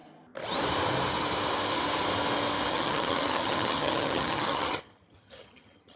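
Cordless drill boring a small hole into a wooden board, running at one steady speed with a high whine. It starts under half a second in and stops abruptly about four seconds later.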